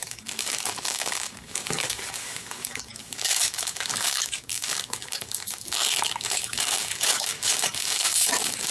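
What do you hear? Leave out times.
A Panini Prizm World Cup trading-card box being torn open and its foil-wrapped card packs crinkling as they are pulled out and stacked, an irregular run of crackles with several sharper, louder ones.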